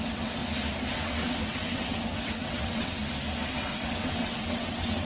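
Steady hiss of squid fried rice sizzling and steaming in a hot wok.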